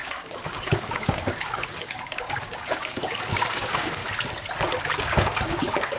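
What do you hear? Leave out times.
Shallow water splashing and churning as a crowd of catfish thrash in a nearly drained tank while hands and a plastic basket scoop through them, with stronger surges of splashing now and then.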